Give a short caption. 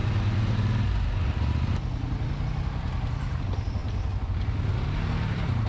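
ATV engine running steadily under way on a rough dirt trail, its pitch shifting a little at times, with scattered knocks and clatter from the machine over the rocky ground.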